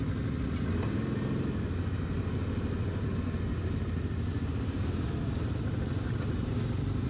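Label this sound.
ATV engine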